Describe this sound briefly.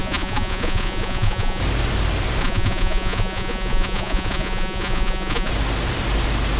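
Loud, dense static-like noise filling all pitches, with a steady low hum underneath; its loudness swells and dips unevenly.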